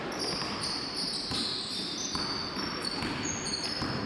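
Basketball dribbled on a hardwood gym floor, with many short high sneaker squeaks as players run and cut.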